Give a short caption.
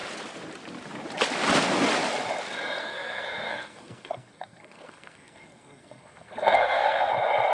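A scuba diver dropping into the sea from a boat.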